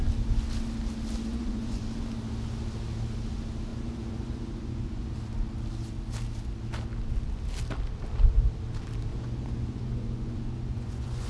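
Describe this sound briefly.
A motor vehicle engine idling steadily at one even pitch.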